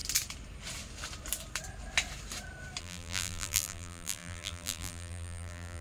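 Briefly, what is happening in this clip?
Hand pruning shears snipping the shoots of a jackfruit tree, heard as irregular sharp clicks and snaps.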